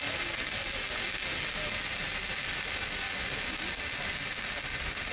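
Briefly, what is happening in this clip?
Welding arc from a robot-guided welding torch laying a bead along a steel seam, crackling and sizzling steadily at an even level.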